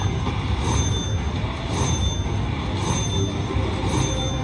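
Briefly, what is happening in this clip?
Bao Zhu Zhao Fu Red Festival slot machine's bonus-payout sounds.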